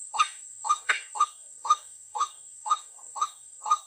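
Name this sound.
waterhen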